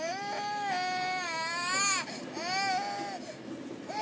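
A toddler crying: one long wail of about two seconds, pitch rising slightly before it drops, then a shorter wail that falls away, over a steady low background noise.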